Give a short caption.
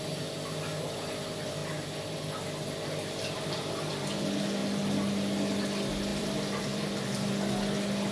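Amica WA 14680 W front-loading washing machine in its wash cycle: the drum motor hums steadily as the drum turns the wet laundry, with water sloshing.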